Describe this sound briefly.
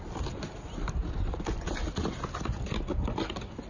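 Cardboard boxes being handled and a small mailing box cut open with a blade.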